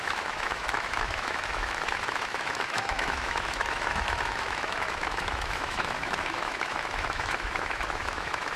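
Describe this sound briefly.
Crowd applauding steadily, a dense continuous patter of many hands clapping.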